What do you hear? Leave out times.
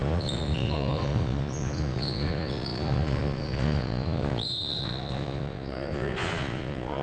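Pickup basketball game on a hardwood court: the ball bouncing and thudding on the floor amid players' indistinct shouts and talk, echoing in a large gym.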